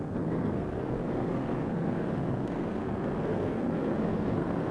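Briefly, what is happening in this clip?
Loud, steady wind rush over the camera's microphone while riding a bicycle, a dense low rumble with no breaks.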